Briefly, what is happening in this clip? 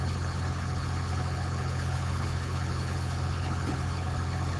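A riverboat's engine running steadily under way: a loud, even, low drone that does not change.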